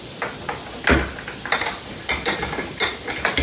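A dozen or so small, irregular clicks and taps as the locking pin is slid through the anti-rebound bar mount of a Clek Foonf car seat and its cotter pin is clipped in to lock it.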